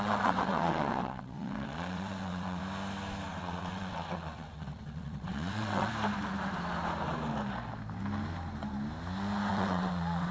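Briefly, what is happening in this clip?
Small engine of a child's youth ATV (quad bike) revving up and easing off again and again.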